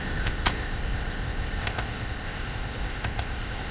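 A few short, light clicks, some in quick pairs, over a steady low hiss: clicking while marking words on a document on screen.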